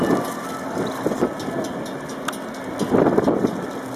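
Wind buffeting the camera microphone in irregular gusts over a steady outdoor hiss, the strongest gust near the end.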